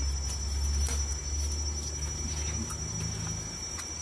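Steady high-pitched insect drone from the surrounding forest, over a low rumble, with a few scattered faint clicks, the sharpest about a second in.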